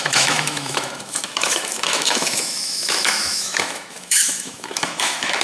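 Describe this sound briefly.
Cardboard box and its plastic insert being handled and the box flap pried open: scattered clicks, scrapes and crinkling.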